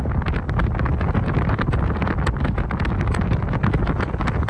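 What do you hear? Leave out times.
Wind buffeting the microphone over the steady low rumble of a moving vehicle, with frequent small crackles.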